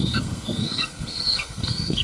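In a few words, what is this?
eagle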